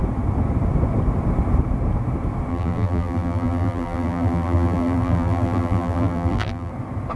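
Steady low rumble of a Ford F-150's 5.4 V8 and road noise, heard inside the cab while driving. A single sharp click comes about six and a half seconds in, after which the rumble is a little quieter.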